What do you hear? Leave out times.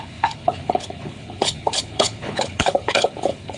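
Irregular clinks and taps on a ceramic plate and clay mortar as fried mackerel flakes are scraped off the plate into the mortar.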